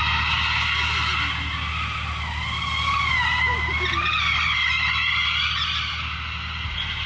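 Tesla Model 3's tyres squealing continuously as the car drifts, the pitch wavering up and down and dipping around the middle.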